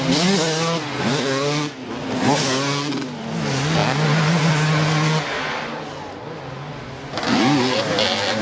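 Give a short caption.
Several 250 cc two-stroke motocross bikes racing, their engines revving up and falling off in overlapping pitches as riders work through the corners.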